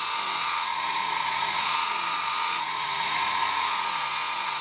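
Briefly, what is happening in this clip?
Electric bench motor running a wheel with a steady whine and hum, with a copper knife handle pressed against the spinning wheel: a rasping hiss that comes and goes as the metal is worked.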